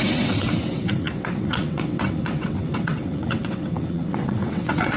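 Light, irregular metallic clicks and taps of a small combination spanner and the saw chain against a pole chainsaw's bar while the chain tension screw is adjusted, after a soft hiss that fades over the first second.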